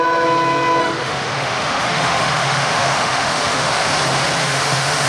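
EMD WDG-4 (GT46MAC) diesel locomotive sounding its multi-tone horn, held for about a second and a half, then the loud rush of the locomotive and its coaches speeding past, with the diesel engine's steady low hum underneath.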